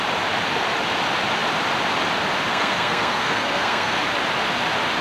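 Steady rushing of sea surf washing over and around shoreline rocks.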